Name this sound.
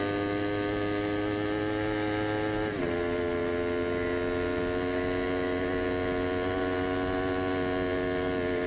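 buggy engine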